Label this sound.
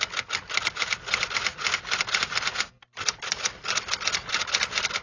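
typewriter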